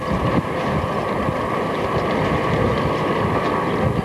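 Steady rumbling, rattling road noise from riding along a street in a cycle rickshaw.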